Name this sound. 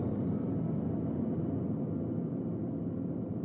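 jet engine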